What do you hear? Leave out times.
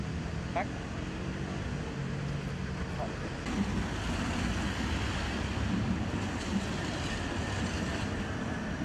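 City road traffic: a steady wash of passing cars and engines, with people talking in the background.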